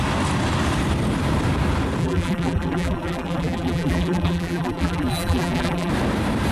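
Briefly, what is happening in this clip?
Freight cars of a long train rolling past: a steady rumble and clatter of wheels on rail.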